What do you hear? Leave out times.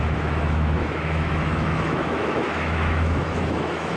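Jet airliner engines running with a continuous rushing noise.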